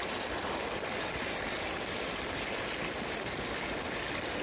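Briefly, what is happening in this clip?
Muddy, rain-swollen runoff rushing along a shallow field channel: a steady hiss and gurgle of flowing water.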